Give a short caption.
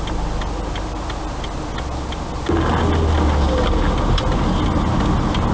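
Car's turn-signal indicator ticking steadily inside the cabin while the engine idles.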